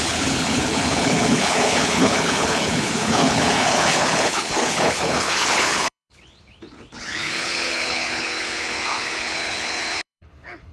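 Pressure washer spraying water into a car's engine bay: a loud, even hiss that stops suddenly about five and a half seconds in. After a short gap the washer runs again with a steady whine.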